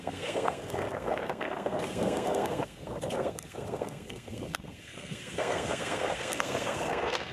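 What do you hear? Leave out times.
Volvo P1800's four-cylinder engine running under load on a muddy track, its pitch rising and falling as it revs through the corner.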